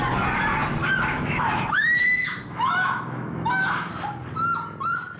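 A run of short honking bird calls, about two a second, growing quieter toward the end.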